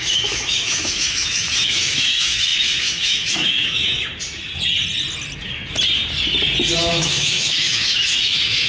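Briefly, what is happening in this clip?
Many budgerigars chirping and chattering without pause, a dense high twittering.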